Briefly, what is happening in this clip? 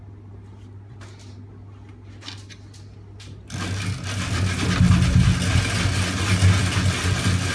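Homemade magnet-engine rig running: its crankshaft, stack of disc magnets and chain sprocket spinning with a loud, noisy mechanical whir.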